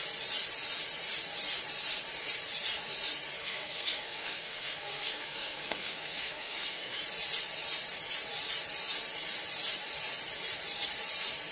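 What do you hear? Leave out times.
Cormorant CR600 electric coffee roaster running early in the roast, before the turning point: green coffee beans rattling steadily in the turning drum over the steady hiss of its fan.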